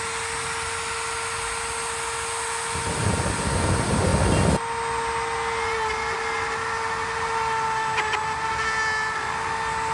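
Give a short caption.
Dremel rotary tool spinning up and running at a steady high whine as its bit grinds out a button hole in a clear plastic GoPro housing, enlarging the hole.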